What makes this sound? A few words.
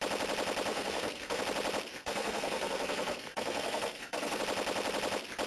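machine gun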